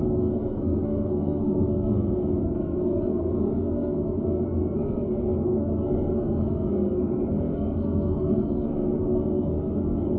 Königsheide, Berlin, Deutschland - well, Brunnen 18
Berlin, Königsheide forest, one in a row of drinking water wells, now suspended
(Sony PCM D50, DIY contact microphones)
30 April